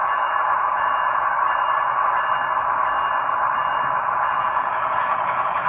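Sound decoder of a ScaleTrains model of CSX diesel locomotive #3194 playing its steady diesel engine running sound through the model's small speaker as the locomotive starts to creep forward.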